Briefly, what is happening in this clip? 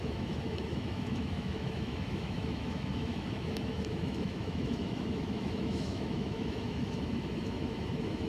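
Airbus A320 cabin noise from a window seat over the wing in flight: a steady roar of jet engines and airflow.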